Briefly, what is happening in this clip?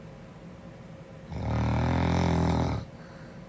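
A girl snoring.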